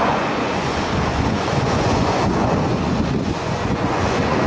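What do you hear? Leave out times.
Japan Airlines Boeing 767's twin jet engines at takeoff power, a steady loud rush through the takeoff roll and climb-out, with wind buffeting the microphone.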